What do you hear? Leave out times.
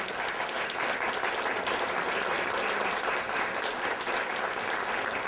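Audience applauding, many hands clapping together.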